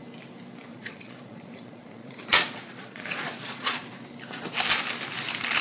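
Paper food wrapping being handled: a sharp crackle about two and a half seconds in, then dense irregular crinkling and rustling that stops just before the end.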